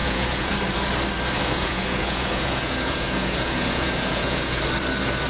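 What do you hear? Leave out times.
Belarus 800-series tractor's diesel engine running steadily under load, heard from inside the cab while it pulls a seed drill across a field.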